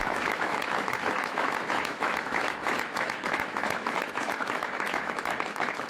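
A roomful of people applauding, with dense, sustained clapping.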